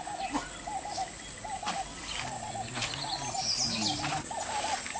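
Outdoor insect chorus: a steady high buzz, with a lower chirping call repeated in quick groups of three or four notes that come closer together near the end.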